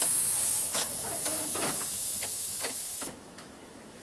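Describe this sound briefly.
Small live-steam locomotive hissing steam as its train of cars rolls along the track.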